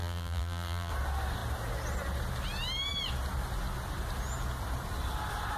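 Black swan giving a single short high call, rising then falling in pitch, about halfway through, with a steady low rumble underneath.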